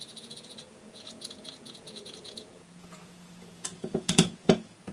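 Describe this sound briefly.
Hard plastic parts of a 3D-printed belt sander being handled and fitted together.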